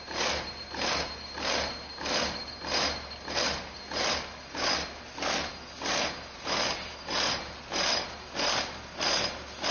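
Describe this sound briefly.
Horizontal milling machine with a disc milling cutter on its arbor cutting a metal block clamped in a machine vise.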